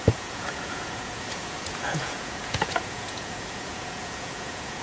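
A sharp click followed by a few faint taps as a clear acrylic stamp block is pressed onto card stock and lifted off, over quiet room tone.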